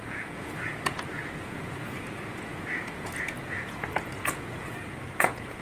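A pointed metal tool poking and scraping at a plastic bottle cap and dish to enlarge small water holes: scattered sharp clicks and a few short squeaks.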